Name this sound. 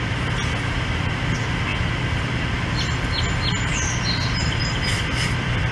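machine hum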